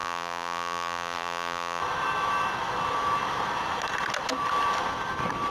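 A hi-rail crane truck's backup alarm sounding over its diesel engine running, with a quick cluster of sharp clanks about three quarters of the way in.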